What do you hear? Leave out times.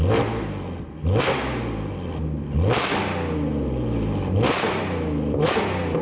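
Supercharged 3.0 V6 of an Audi S5 through an ARMYTRIX valvetronic cat-back exhaust, revved over and over in short sharp throttle blips.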